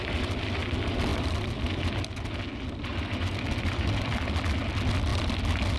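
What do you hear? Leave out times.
Mountain bike riding fast down a rough forest singletrack, heard from a handlebar-mounted camera: continuous rattling and clattering of the bike and camera mount over roots and stones, with a low wind rumble on the microphone.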